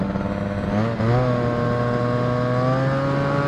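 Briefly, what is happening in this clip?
Indy Trail snowmobile's Rotax 503 two-stroke engine running at speed, its pitch climbing several times as it picks up speed and holding steady in between.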